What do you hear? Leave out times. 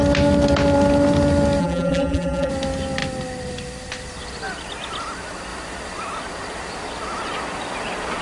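A wolf howl.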